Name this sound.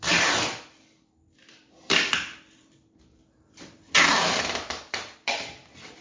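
packing tape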